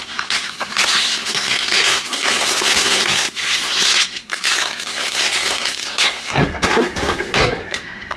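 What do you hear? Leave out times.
Plastic packaging crinkling and crackling as a new bed sheet set is unwrapped by hand.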